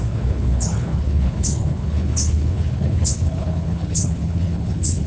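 A faint, high, short chirp, falling slightly in pitch, repeated at a steady pace a little more than once a second, over a faint low rumble.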